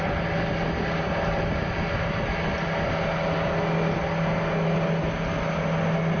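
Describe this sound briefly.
Boat's outboard motor running at a steady speed with the boat under way, its even hum mixed with dense wind and water noise.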